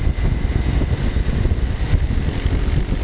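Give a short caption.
Loud, steady wind buffeting a motorcycle-mounted camera's microphone at road speed, a dense low rumble with the motorcycle's engine and tyres running underneath.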